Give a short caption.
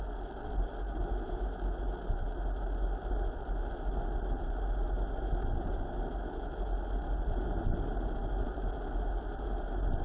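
Steady rushing noise with a strong low rumble: wind over the microphone of a camera riding on a mountain bike at speed downhill.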